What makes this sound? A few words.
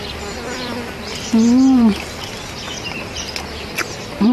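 insect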